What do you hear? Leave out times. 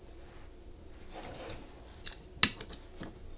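Handling noise from two small die-cast metal toy cars turned and stacked in gloved hands: scattered light clicks and taps with soft rubbing, over a faint low hum.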